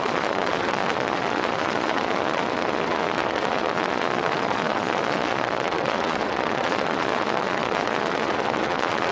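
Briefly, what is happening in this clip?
Steady rush of wind and road noise from a fire engine driving at speed, picked up by a camera mounted outside the cab. No siren or other tones are heard.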